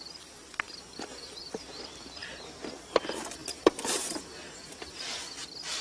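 Stones knocking and scraping as hands shift rocks in a dry-stone wall, with a few sharp clicks (the loudest about three and a half seconds in) and short bursts of rustling, over a steady faint chirping of insects.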